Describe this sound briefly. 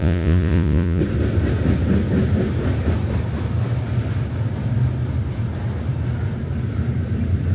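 Diesel freight locomotive passing close by with its engine rumbling.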